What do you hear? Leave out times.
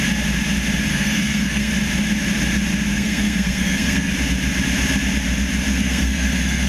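Single-engine light aircraft's piston engine and propeller droning steadily in flight, with airflow rushing past a wing-mounted microphone.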